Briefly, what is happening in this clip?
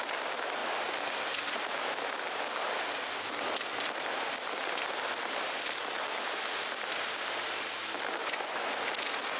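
Ground-level pyrotechnic fountains (gerbs) spraying sparks with a steady, dense hissing crackle.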